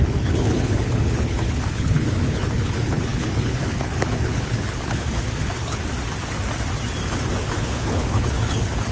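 Steady rain in a thunderstorm, with a low rumble of thunder underneath that swells near the end.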